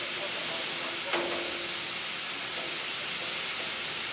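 Steady steam hiss from a stationary GWR 57xx-class pannier tank locomotive, with one short knock about a second in.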